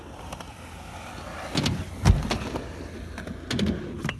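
Skateboard wheels rolling over concrete with a steady rumble, broken by several sharp clacks of the board hitting the ground and ramp, the loudest a little after two seconds in and again near four seconds.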